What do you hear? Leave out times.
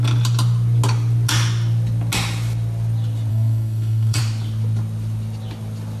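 Sharp, irregular clicks and taps of small metal parts on a Mossberg 535 pump shotgun as the shell stop is fitted back into the receiver by hand.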